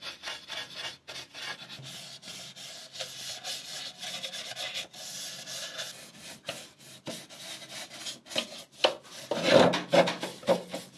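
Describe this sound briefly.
Stiff-bristled paintbrush scrubbing back and forth over a plastic juicer housing in quick, repeated strokes.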